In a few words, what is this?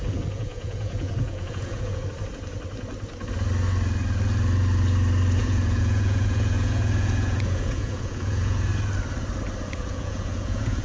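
motorcycle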